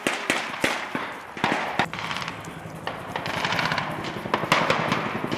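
Several rifles firing blank rounds through blank-firing adaptors: a fast, irregular run of sharp shots from more than one gun, some close together in quick strings.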